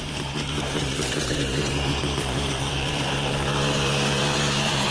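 Dirt bike engine running steadily at an even pitch while the bike lies on its side on the ice after a crash.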